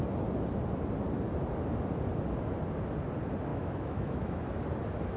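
Pacific Ocean surf breaking and washing up a sandy beach: a steady, low rush of wave noise with no single crash standing out.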